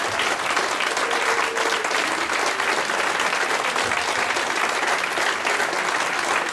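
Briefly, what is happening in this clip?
Audience applauding steadily after a brass band piece.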